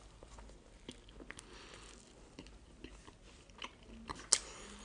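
A person biting into and chewing a soft kebab wrap close to the microphone: faint mouth sounds with scattered small clicks, and a sharper click about four and a half seconds in.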